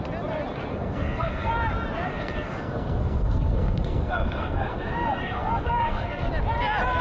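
Shouted voices on a football pitch, heard from the sideline over a steady low rumble. The calls come in short bursts and are strongest about three and a half seconds in and near the end.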